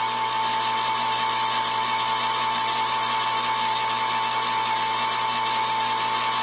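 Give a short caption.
Electric can opener's motor running steadily as it turns a can of green beans against the cutter, an even hum with a high steady whine.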